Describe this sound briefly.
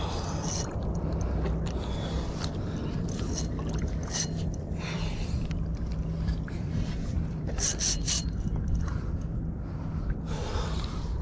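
Handling noises and water splashes at a paddleboard as a hooked fish is reeled in and brought alongside.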